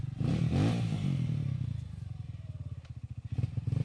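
Dirt bike engine revving in bursts as it climbs a steep step in a dirt trail, with a hard rise in revs about half a second in. It eases off through the middle and picks up again near the end.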